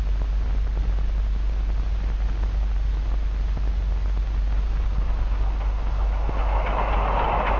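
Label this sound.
train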